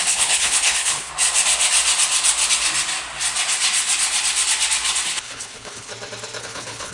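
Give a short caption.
Sandpaper rubbed by hand over an old wooden table rail in fast back-and-forth strokes, with a few short breaks.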